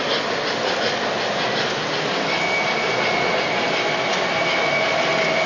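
O-gauge three-rail model trains rolling along the track: a steady running rumble of wheels and motors, with a steady high whine coming in about two and a half seconds in as a model diesel locomotive approaches and passes.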